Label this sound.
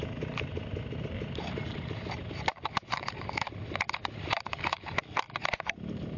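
motorcycle engine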